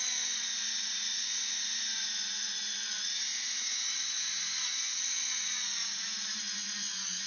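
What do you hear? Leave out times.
Dremel rotary tool running at high speed with a small wheel held against a boxwood-and-brass folding rule.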